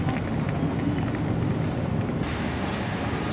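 City street ambience: a steady hum of traffic and street noise. About three-quarters of the way through it cuts abruptly to a different outdoor recording with a brighter, hissier sound.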